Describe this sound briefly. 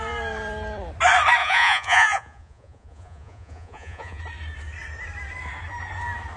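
Several caged gamefowl roosters crowing over and over, one call after another and sometimes overlapping, with some clucking between crows. A steady low hum runs underneath.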